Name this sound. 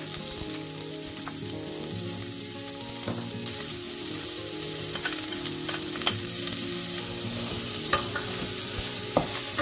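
frying onion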